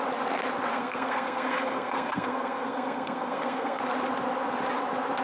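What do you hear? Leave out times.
Steady buzzing of insects in a summer forest, with occasional short knocks and clicks of wooden poles and rungs being handled as a ladder is put together.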